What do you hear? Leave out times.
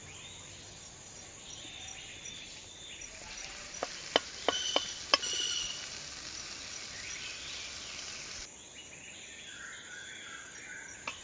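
Food sizzling in hot oil in an iron kadai while a spatula stirs it, with frequent sharp clicks and scrapes of the spatula against the pan.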